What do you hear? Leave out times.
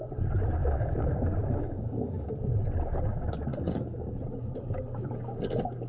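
Diver breathing underwater.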